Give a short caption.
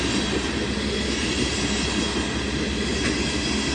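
A freight train of tank cars rolling steadily past close by: a continuous rumble of steel wheels on the rails, with faint high-pitched tones above it and a couple of brief sharp knocks.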